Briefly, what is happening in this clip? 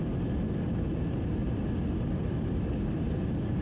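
Airbus A321 cabin noise in flight shortly after takeoff: the jet engines and rushing air heard from a window seat over the wing, a steady low rumble with a faint steady whine above it.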